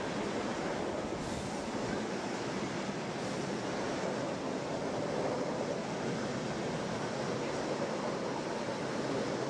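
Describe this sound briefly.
Green suburban electric multiple unit rolling into the station platform close by: a loud, steady rumble and rush of wheels and carriages passing.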